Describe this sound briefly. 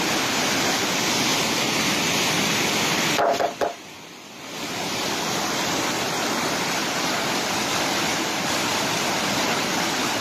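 Floodwater of the Bregalnica river, swollen by heavy rain, rushing fast beneath a bridge as a steady roar of water.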